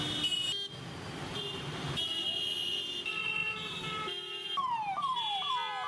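Road traffic with vehicle horns honking in turns. About four seconds in, an ambulance siren starts up with repeated falling sweeps, about two a second.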